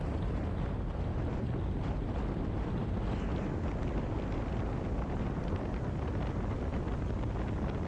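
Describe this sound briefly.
Steady road noise from a car driving on a wet expressway in the rain: tyre hiss on the wet surface and wind rumbling on the GoPro's microphone, with the weight in a deep rumble.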